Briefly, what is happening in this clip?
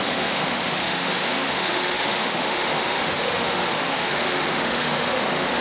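Diesel train engine running steadily, with a low hum and a thin high whine above it.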